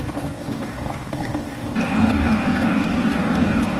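Water boiling with eggs in a saucepan, a crackly bubbling of many small pops. About two seconds in it gives way to a glass electric kettle at a rolling boil, louder and fuller.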